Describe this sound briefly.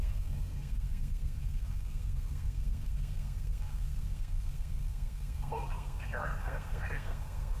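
Distant people talking in two spells, early and late, over a steady low rumble.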